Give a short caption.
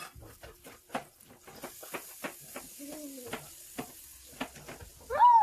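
Clear slime being stretched and pulled up into a bubble, giving off irregular sticky crackles and small popping clicks.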